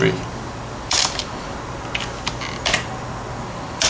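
Computer keyboard keys pressed one at a time, five or so separate clicks spread out, the loudest at the very end, over a faint steady hum.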